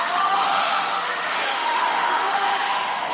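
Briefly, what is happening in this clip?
A volleyball rally in an echoing gymnasium: sharp ball hits on hands and the court, with players and spectators shouting and cheering.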